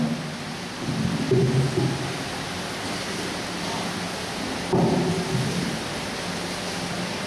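A low male voice chanting in short, held monotone phrases, three or four stretches about a second each, over a steady hiss-like noise.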